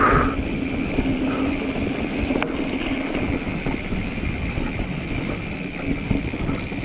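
Giant Trance X 29 full-suspension mountain bike rolling fast downhill on a dry dirt trail: steady tyre and bike noise with a constant hum, and a sharp click about two seconds in.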